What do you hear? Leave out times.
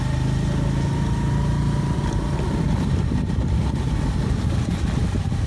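Motorcycle engine running steadily while riding, a loud low rumble with a thin steady whine above it throughout.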